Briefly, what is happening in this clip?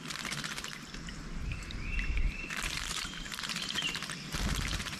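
Rose-breasted grosbeaks bathing in a bird bath.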